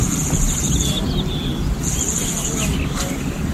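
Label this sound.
insect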